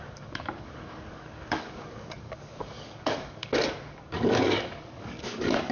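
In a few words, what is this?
handling noise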